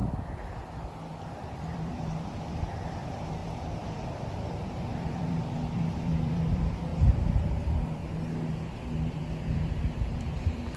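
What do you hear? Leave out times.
A steady engine hum over a low rumble, with wind buffeting the microphone now and then.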